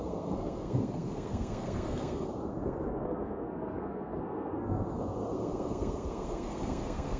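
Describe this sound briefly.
Loud, steady rumble of wind buffeting the microphone, mixed with surf washing and breaking over breakwater rocks.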